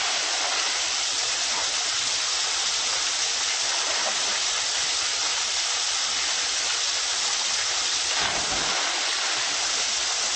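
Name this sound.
rushing water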